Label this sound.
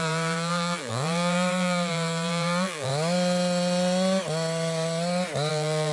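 chainsaw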